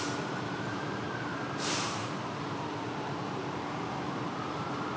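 An emergency-vehicle siren wailing slowly down and back up over street traffic and a steady engine hum, with two short hisses about two seconds apart.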